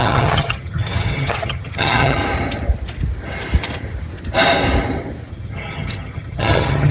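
A hiker's laboured breathing at over 3,200 m: four breaths, about two seconds apart.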